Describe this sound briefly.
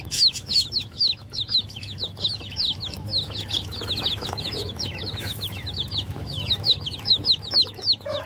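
A brood of baby chicks peeping non-stop: a dense stream of short, high, downward-sliding chirps.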